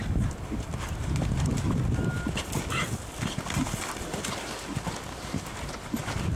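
Horse's hooves on arena sand at a canter: irregular soft thuds with a few sharper clicks partway through.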